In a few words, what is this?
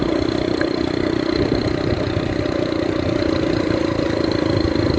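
motorcycle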